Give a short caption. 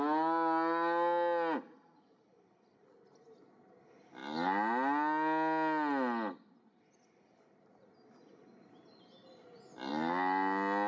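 Cattle mooing.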